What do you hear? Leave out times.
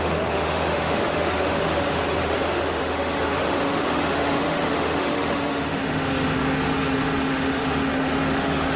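Tractor engine running steadily under load while pulling a Dewulf RA2060 trailed potato harvester, with the harvester's machinery working alongside.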